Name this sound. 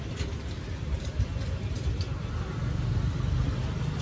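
traffic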